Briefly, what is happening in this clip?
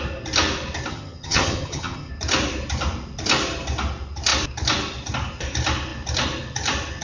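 Children's scooter's front wheel rolling on the ribbed drum of a scooter durability test machine, knocking over each raised rib in a steady rhythm.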